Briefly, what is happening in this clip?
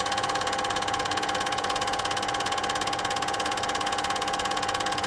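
Steady mechanical hum with a few constant tones over an even hiss, unchanging throughout.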